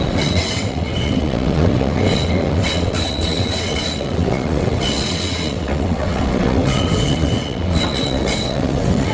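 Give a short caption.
A British Rail Class 317 electric multiple unit heard from inside the carriage, running over curving track with a steady rumble of wheels on rails. Short, high-pitched wheel squeals come and go throughout as the wheels grind through the curves.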